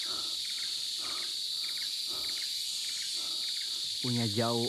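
Evening chorus of tropical forest insects: a steady high-pitched drone, with a fainter chirp repeating a couple of times a second underneath.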